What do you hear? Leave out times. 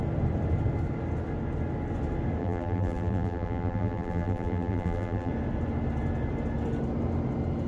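Alexander Dennis Enviro 400 double-decker bus on a Trident chassis, heard from inside the passenger saloon while driving.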